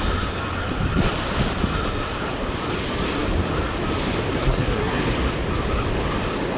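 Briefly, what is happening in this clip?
Sea surf washing against the rocks of a breakwater, a steady rushing, with wind buffeting the microphone.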